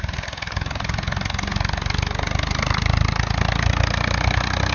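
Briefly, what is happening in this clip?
Fiat 480 tractor's diesel engine running at a steady speed while it powers a thresher, the machine noise and the engine's even hum mixed together.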